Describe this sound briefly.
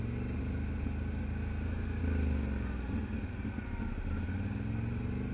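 Can-Am Outlander 1000 XT-P ATV's V-twin engine running on the move, its pitch rising and falling again and again as the throttle is opened and eased.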